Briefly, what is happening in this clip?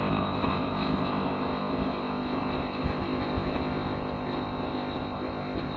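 Motor and propeller of a foam RC airplane, recorded by a camera mounted on the plane itself: a loud, steady drone.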